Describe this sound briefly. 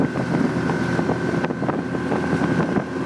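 Ski-Doo snowmobile engine running under way.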